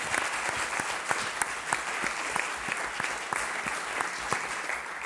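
Audience applauding: many people clapping steadily, easing off a little near the end.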